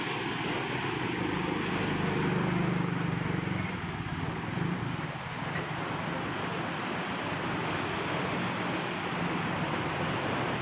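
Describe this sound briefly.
Water rushing and churning through the sluice gates of a canal head regulator, a steady roar of falling water.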